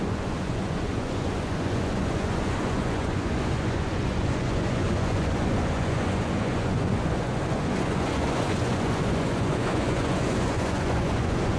Sound of the waves
Zoom H6 +Rode NT4